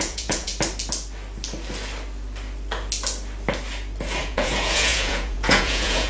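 Cupcake batter being stirred by hand with a spatula in a mixing bowl. Quick strokes come first, about four a second, then slower scraping strokes around the bowl, with a sharp knock near the end.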